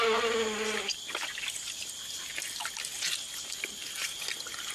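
A flying insect hovering and buzzing with a steady, even hum, which cuts off abruptly about a second in. After that come scattered faint clicks over a quiet background.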